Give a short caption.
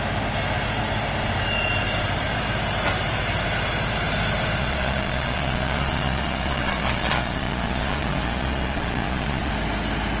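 LS compact tractor's diesel engine running steadily under load as the front-loader grapple works logs.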